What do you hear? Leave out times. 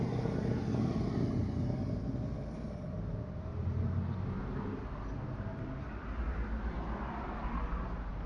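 Road traffic passing on a city street: a steady low rumble with several vehicles swelling past one after another.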